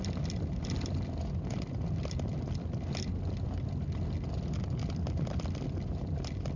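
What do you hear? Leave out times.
Car driving over a rough stone-paved road, heard from inside: a steady low rumble of engine and tyres with frequent small rattles and knocks throughout.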